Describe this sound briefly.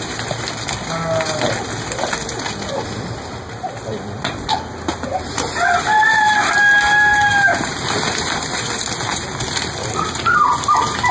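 Barnyard chickens clucking and squawking in short calls.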